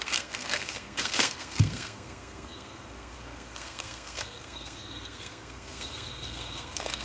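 Rustling and handling noises of small objects being moved about, with a dull knock about two seconds in and more rustling near the end. A faint high steady tone comes and goes in the quieter middle.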